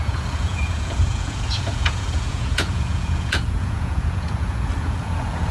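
A few sharp clicks, the two clearest about two and a half and three and a half seconds in, from hands working a cutter and pulling at the wiring and insulated tubing on a vending machine's refrigeration deck, over a steady low rumble.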